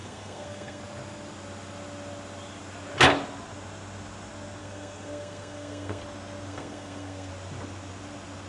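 Tracked hydraulic excavator's diesel engine running steadily, with a droning hum and held tones as the arm reaches down into the pit. A single sharp bang about three seconds in is the loudest sound, followed by a few faint knocks.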